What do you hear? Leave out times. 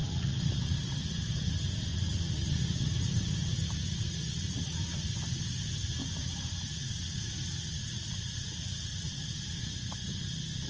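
Steady, high-pitched insect chorus over a low, steady rumble.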